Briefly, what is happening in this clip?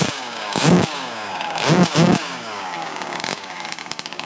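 HPI Baja 5B's small two-stroke petrol engine, breathing through a DDM Dominator V2 expansion pipe, idling steadily.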